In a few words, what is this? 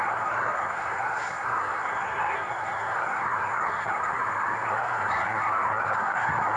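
static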